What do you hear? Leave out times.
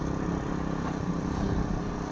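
Small petrol mini tiller running steadily under load as its tines work the soil of a grassy path.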